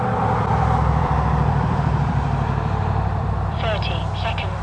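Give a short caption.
OMPHOBBY M2 V2 micro electric RC helicopter in flight.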